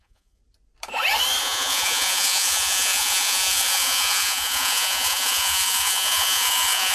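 Milwaukee M18 BLCS66 18 V brushless cordless circular saw starting up about a second in and cross-cutting a wooden board in one pass: a steady high whine over the rasp of the blade in the wood for about six seconds, then stopping abruptly.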